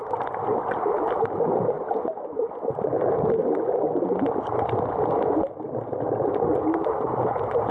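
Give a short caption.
Steady, muffled water noise picked up underwater by the camera's microphone: a continuous rushing hiss with no distinct events.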